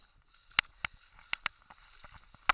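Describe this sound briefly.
Running footsteps splashing through shallow muddy water and landing on wet gravel.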